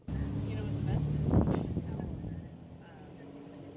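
A motor engine starts up loud just after the start, is loudest about one and a half seconds in, then drops to a lower steady level.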